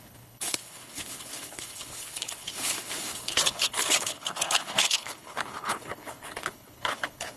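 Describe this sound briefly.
Rustling and crackling of dry grass stems being moved through and brushed.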